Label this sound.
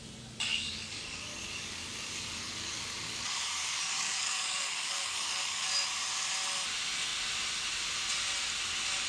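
disc grinder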